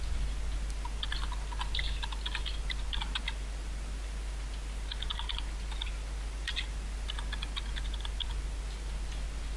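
Typing on a computer keyboard: runs of quick keystrokes with short pauses between them, over a low steady hum.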